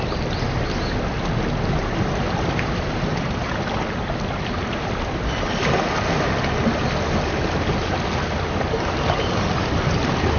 Small port, Sound tide
Zoom H2n MS +XY
Taitung County, Lanyu Township, 28 October 2014